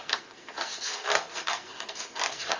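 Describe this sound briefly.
Cardboard packaging inserts being worked and slid off a microphone: irregular scraping and rubbing strokes, one after another.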